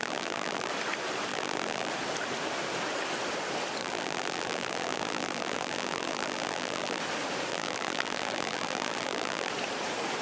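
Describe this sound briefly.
Shallow stream water rushing steadily over rock.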